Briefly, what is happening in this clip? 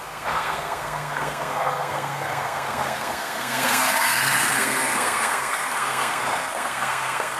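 Model train running on the layout's track.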